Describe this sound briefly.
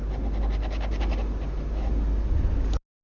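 Pen nib scratching across paper in many short strokes, drawing with fountain-pen ink.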